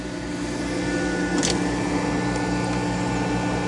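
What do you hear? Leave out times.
Steady electric hum of a 29-gallon Biocube aquarium's running pumps.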